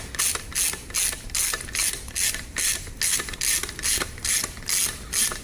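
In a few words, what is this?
socket ratchet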